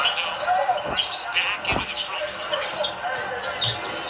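Basketball bouncing on a hardwood court, with two clear bounces about a second apart near the middle, amid short high sneaker squeaks.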